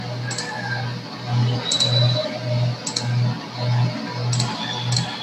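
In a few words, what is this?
computer mouse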